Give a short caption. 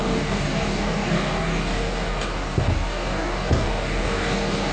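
Ninja Foodi Max multicooker running in Air Crisp mode, its fan giving a steady hum.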